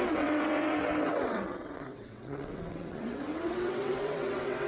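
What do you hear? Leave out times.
Ford Mustang engine revving hard while its rear tyres spin in a burnout on wet asphalt.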